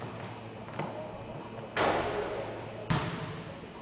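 Basketball thumps and knocks on a hardwood gym court during one-on-one play: four separate knocks, each echoing off the large gym. The loudest comes about one and a half seconds in.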